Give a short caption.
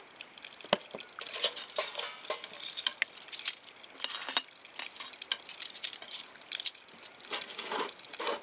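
Kitchen cooking sounds: utensils clinking and knocking irregularly over a steady hiss.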